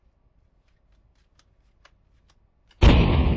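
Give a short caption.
Playing cards being dealt and flipped onto a table.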